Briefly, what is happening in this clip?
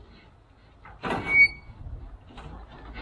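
Handling noises.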